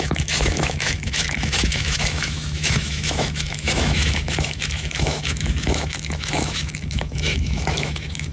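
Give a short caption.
A cat eating soft canned therapeutic-diet food off a paper plate.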